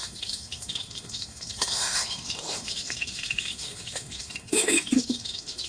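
Steel plates and utensils clinking and clattering as they are handled and set down, with a loud clatter of several knocks about four and a half seconds in. A faint steady hiss of oil in the hot iron wok sits underneath.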